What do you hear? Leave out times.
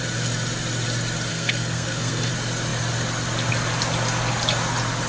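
Tap water running steadily over a lionfish gut held in a gloved hand and splashing into a stainless steel sink as the gut is rinsed. A steady low hum sits underneath.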